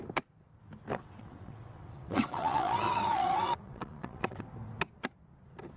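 Small electric motor of a plastic ride-on toy car whirring for about a second and a half, starting and stopping abruptly with a slightly wavering whine. Scattered clicks and taps come before and after it.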